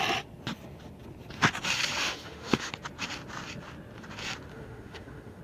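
Handling noise from the recording device being positioned: rustling and scraping with a couple of sharp knocks, the loudest about one and a half and two and a half seconds in. It then settles into a steady faint hiss.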